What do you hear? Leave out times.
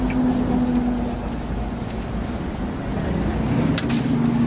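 Hotteok frying in a deep tray of oil over a steady low rumble.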